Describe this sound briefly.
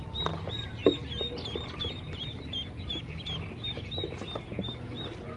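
Ducklings peeping, short high chirps coming in quick runs, with light clicks as they peck feed off a plastic tray.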